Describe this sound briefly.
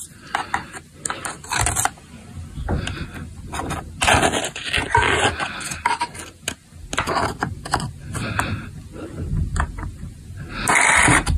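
Handling noise from a camera and its parts being picked up and set down: intermittent rustling, scraping and clicks.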